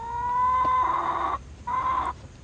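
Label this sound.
rooster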